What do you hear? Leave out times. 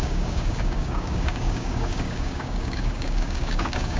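Vehicle driving along a snowy dirt road: a steady low rumble of tyre and road noise, with a few light ticks and crunches scattered through it.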